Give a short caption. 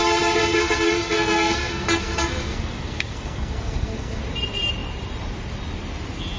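Steady road-traffic rumble.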